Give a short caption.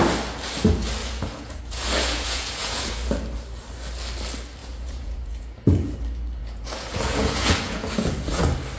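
Plastic air-cushion packaging and cardboard rustling and crinkling as boxes are handled and pulled out of a shipping carton, with occasional light knocks.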